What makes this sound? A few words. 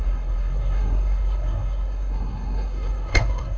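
vehicle horn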